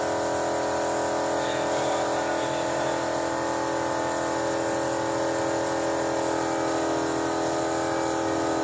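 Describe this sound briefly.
Toyota Innova engine running steadily under the hiss and whine of a compressed-air applicator spraying carbon cleaner into it during an engine decarbonising treatment.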